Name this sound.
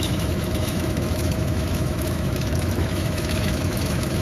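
frying food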